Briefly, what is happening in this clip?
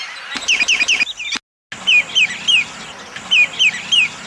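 Common redshank calling.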